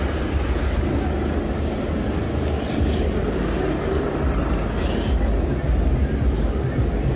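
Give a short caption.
Steady city-street ambience: traffic and buses with a deep low rumble, mixed with the murmur of passing pedestrians.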